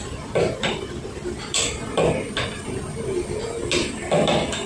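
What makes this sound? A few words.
spoon stirring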